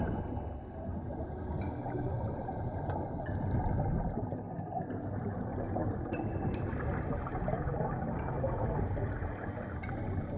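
Underwater sound picked up by a camera: a low, muffled rush of water with gurgling from scuba divers' exhaled bubbles.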